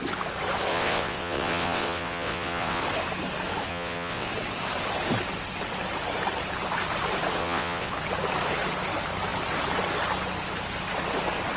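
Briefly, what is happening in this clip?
Floodwater rushing through a street.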